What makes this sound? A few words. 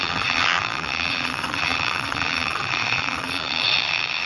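jet ski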